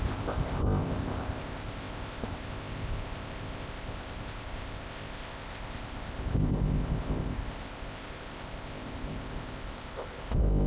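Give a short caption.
Steady rain during a thunderstorm, with deep, rolling thunder rumbles that swell and fade several times.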